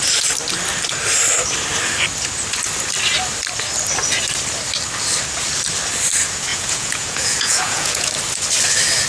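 Two people eating instant noodles: slurping strands and chewing, with many short sharp clicks and brief hissy slurps scattered throughout.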